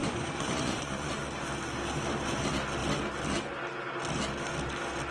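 Metal lathe running with a radius tool bit cutting into a welded shaft. The tool is worked forward and back and in and out a little at a time to keep tool contact down, giving a steady cutting noise over the machine's running hum.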